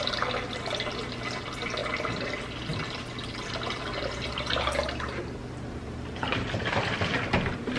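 Water pouring from a plastic gallon jug into a partly filled fish tank, the stream splashing into the tank water, with a short lull partway through.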